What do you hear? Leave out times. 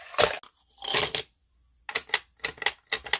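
Small plastic toy mechanisms. A coin-stealing money box's motor whirs briefly and its lid snaps shut with a click.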